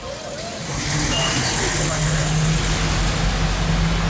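Steady low hum of a motor vehicle's engine running, coming up about a second in.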